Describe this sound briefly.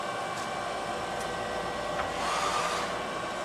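Okuma & Howa Millac 5VA CNC machining center's table traversing on its hardened box ways, with a steady whine of several tones from the axis servo drive and ball screw over a mechanical hum.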